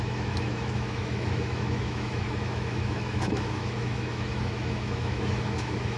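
A steady low appliance hum, with a brief squelch from a plastic squeeze bottle of ketchup about three and a half seconds in and a couple of faint clicks.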